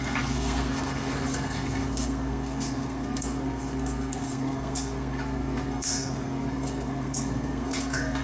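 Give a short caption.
Kitchen dishes and utensils clinking and knocking on the counter: scattered light clicks.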